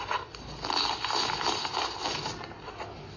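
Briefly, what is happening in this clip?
Pressed baking soda being crushed in the fingers.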